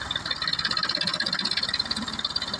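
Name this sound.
tractor engine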